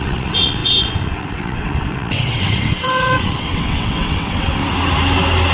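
Road traffic noise, then an Eicher box truck's diesel engine growing louder as the truck approaches and passes close, loudest near the end. A brief horn toot sounds just before the middle.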